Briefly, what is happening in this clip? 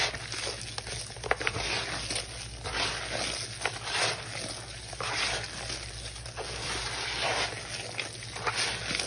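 Gloved hands squeezing and mashing wet, crumbly Ajax cleanser paste.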